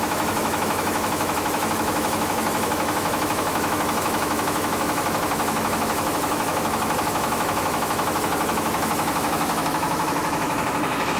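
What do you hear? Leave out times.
MAKTANI MT212 rice milling machine running under load, milling paddy into rice: a loud, steady, fast rattle with a constant whine.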